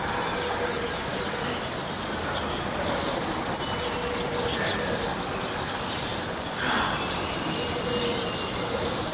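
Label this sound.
bird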